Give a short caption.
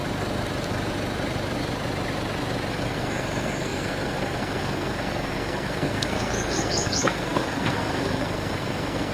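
Vehicle engine idling steadily.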